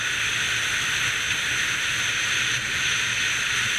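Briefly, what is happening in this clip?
Bajaj Pulsar 200 NS motorcycle riding at speed: a steady single-cylinder engine note under loud wind rush.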